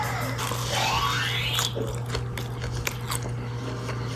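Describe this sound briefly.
Close-up chewing of a bite of bacon and cream cheese bagel: wet mouth clicks and smacks, over a steady low hum.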